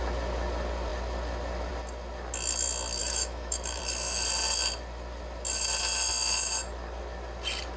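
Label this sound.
bench grinder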